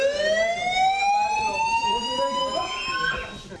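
Building evacuation alarm sounding a single slow whoop: one tone sweeping steadily upward for about three and a half seconds, then cutting off. It is the signal to leave the building.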